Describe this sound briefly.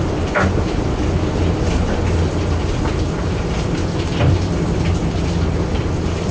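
Steady hiss of rain.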